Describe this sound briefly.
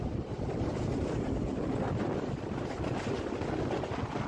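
Passenger train running fast, heard from an open coach doorway: steel wheels clattering on the rails with a rush of wind.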